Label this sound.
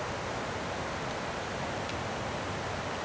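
background noise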